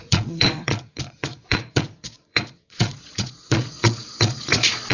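Stone pestle pounding garlic and pepper in a granite mortar, crushing them fine: a steady run of sharp knocks, about three a second, that stops shortly before the end.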